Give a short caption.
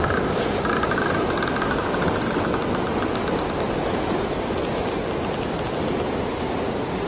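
Sea surf washing over rocks: a steady rushing noise.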